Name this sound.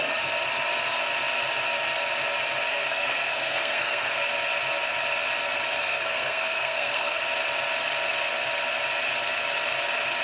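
milling machine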